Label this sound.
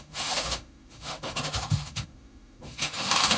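handling noise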